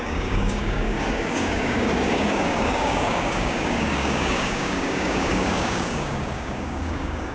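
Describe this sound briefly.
Street traffic: a road vehicle passes close by.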